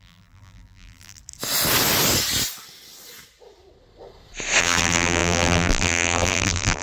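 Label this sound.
rocket motor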